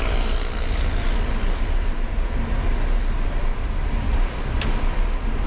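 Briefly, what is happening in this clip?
Car driving along a city avenue: steady low road and engine rumble.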